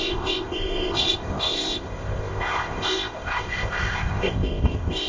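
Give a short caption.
Vehicle horns honking in many short blasts, at least two horns of different pitch tooting in an uneven rhythm, over the low rumble of the moving car with its window open.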